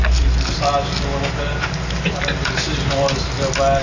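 Meeting-room sound: faint, indistinct voices in short snatches, with several sharp clicks and rustles over a low hum.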